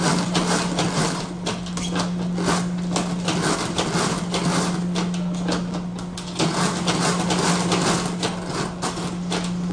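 A 1941 Friden H8 mechanical calculator running through a calculation on its own: a steady motor hum under a rapid, continuous clatter from the mechanism as it cycles and the carriage steps along. The clatter eases briefly about six and a half seconds in, then picks up again.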